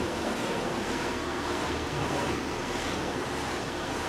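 Steady outdoor background noise, an even rush with no distinct events.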